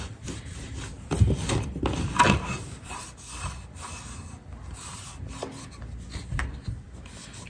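A cloth rag rubbing dark wax into the edge of a decoupaged mixed-media piece, a faint, irregular scuffing that is a little louder about one and two seconds in.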